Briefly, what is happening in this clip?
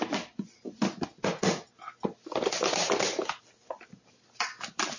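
Raw chicken wings shaken in seasoned flour inside a lidded blue plastic container, the pieces tumbling and knocking against the plastic in several bouts of shaking with short pauses between them.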